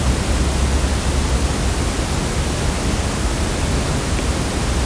Terschelling, Oosterend - Oosterend opname 1
Its very quiet!